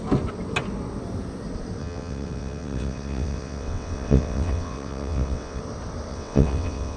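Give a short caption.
About ten scattered thunks and knocks from a van's rear tailgate being pushed up and worked by hand. The tailgate is unusually heavy and will not shut, which the owner takes for a failed part.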